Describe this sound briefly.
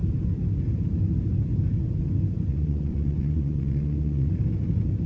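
Steady low rumble of in-flight cabin noise aboard a Boeing 777-200ER climbing after takeoff: its Rolls-Royce Trent engines and the airflow over the fuselage, heard through the cabin wall.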